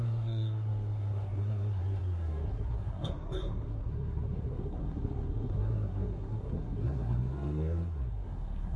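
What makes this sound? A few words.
motorcycle engine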